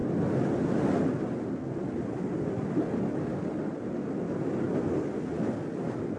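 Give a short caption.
Ocean surf: waves washing in.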